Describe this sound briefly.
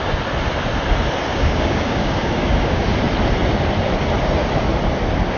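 Surf washing onto a sandy beach, a steady rushing noise, with wind buffeting the microphone.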